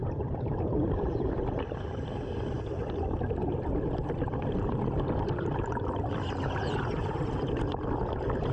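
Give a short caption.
Underwater sound of a diver's breathing gear: steady rushing and bubbling of exhaled air, heard through the submerged camera.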